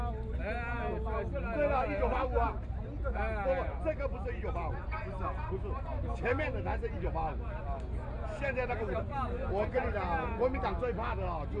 Zhongshan S. Rd., Taipei - Protest
Protest, Roads closed, Sony PCM D50 + Soundman OKM II